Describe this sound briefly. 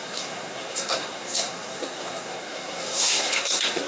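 Close-miked eating sounds.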